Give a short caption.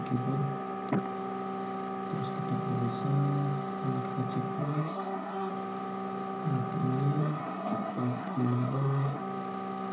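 A steady hum made of several held tones.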